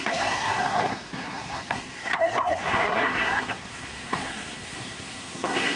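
A long-handled metal spatula stirs freshly added sliced tomatoes through sizzling onion-chilli masala in a large metal cooking pot. The oil sizzles steadily, and the blade scrapes the pot bottom in short strokes, two of them with a brief metallic ring about a second and two and a half seconds in.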